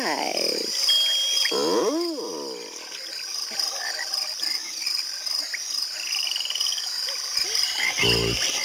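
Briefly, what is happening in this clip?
Frogs croaking: a handful of separate croaks, some sliding down in pitch, over a steady high-pitched background tone.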